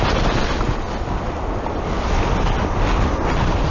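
Wind buffeting the microphone: a steady rushing noise with a fluttering low rumble, a little stronger in the first half second.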